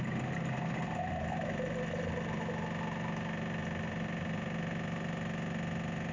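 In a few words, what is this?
water dispenser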